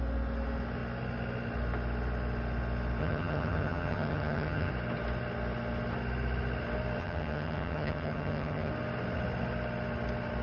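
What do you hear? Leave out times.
A loader's diesel engine running steadily, driving a Flip Screen S-45 rotary screening bucket that turns and sifts dry soil through its mesh drum, with a thin steady whine over the engine.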